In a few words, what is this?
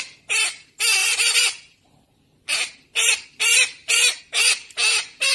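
conure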